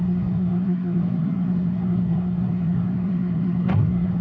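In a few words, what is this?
microwave oven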